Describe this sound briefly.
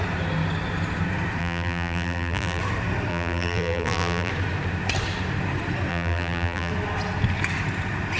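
Badminton rally.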